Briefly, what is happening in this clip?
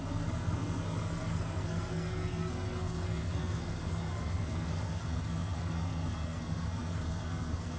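Fuel-injected 350 cubic-inch Oldsmobile V8 with dual exhaust idling steadily.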